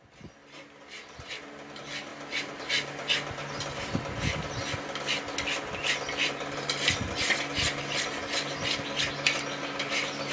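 A metal utensil scraping against a large iron karahi in quick repeated strokes, a few a second, starting about half a second in and growing louder, as the thick milk skin is cut and scraped for rabri. A steady low hum runs underneath.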